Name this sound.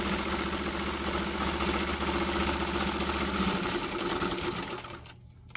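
sewing machine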